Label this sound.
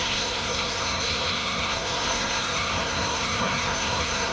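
rotary tool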